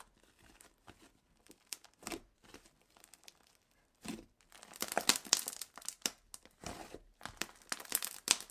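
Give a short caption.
Foamy white slime, made with shaving foam, being kneaded, squeezed and stretched by hand. The air trapped in it crackles and pops in irregular bursts of fine, crunchy crackling, with short quieter pauses between squeezes.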